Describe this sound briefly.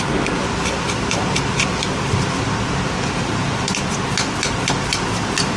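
Scattered light clicks and ticks of a small Torx T3 screwdriver and fingers working on a BlackBerry Z10's plastic back frame while its tiny screws are taken out.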